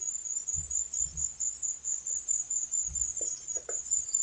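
Crickets calling in a steady, high-pitched trill.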